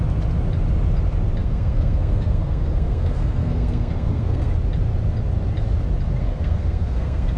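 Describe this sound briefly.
Kenworth T680 semi truck heard from inside the cab at highway speed: a steady, even rumble of engine and road noise.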